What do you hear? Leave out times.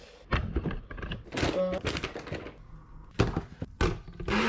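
Kitchen clatter: a spoon and containers knocking and clinking in quick short strokes.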